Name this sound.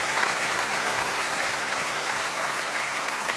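audience applause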